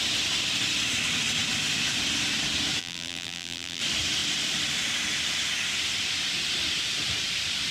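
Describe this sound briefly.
XPT passenger carriages rolling slowly past on the rails.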